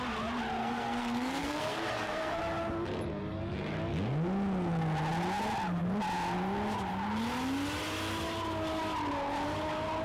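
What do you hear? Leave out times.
Drift cars sliding through a corner: engines revving hard with the pitch swinging up and down, over loud tyre skidding.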